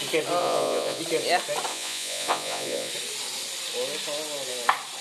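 Chicken sizzling and hissing on a hot metal sizzler plate just brought to the table, giving off steam, with a couple of sharp clinks of dishes being set down.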